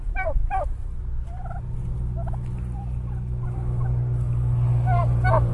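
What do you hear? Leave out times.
A flock of domestic turkeys gobbling, toms calling in quick rattling bursts again and again.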